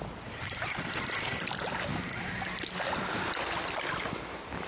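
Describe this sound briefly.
Water splashing and sloshing.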